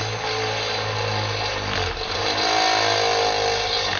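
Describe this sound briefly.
DeWalt 18V cordless drill with a step drill bit cutting through a chrome bar, taking a pilot hole out step by step to 3/4 inch.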